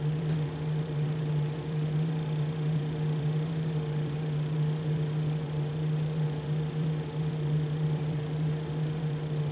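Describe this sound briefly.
Steady low machine hum over a light hiss.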